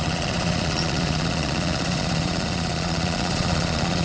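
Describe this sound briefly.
Heavy diesel engine of a crawler pile-driving rig running steadily at idle, with a constant low hum and no hammer blows.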